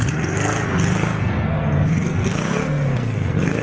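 Daihatsu Feroza 4x4 engine revving as it pulls past, its pitch rising and falling several times with the throttle.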